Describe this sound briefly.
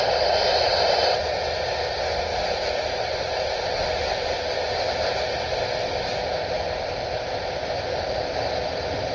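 Radio receiver hissing static with no station.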